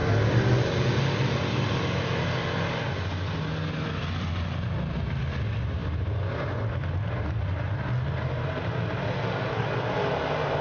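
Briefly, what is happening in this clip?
A pack of open-wheel modified dirt-track race cars running laps.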